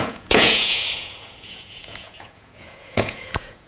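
Hands drumming a quick drum roll on a wooden tabletop, ending just after the start with one loud sharp hit that rings and fades over about a second. Two short soft hits, like a clap, follow near the end.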